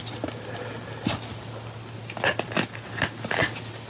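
Trading cards being handled by gloved hands and set down on a stack: a few light clicks and taps of card stock, the sharpest about halfway through, over a faint steady low hum.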